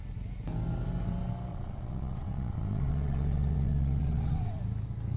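A low, steady engine drone with several pitches that shift, growing louder about half a second in.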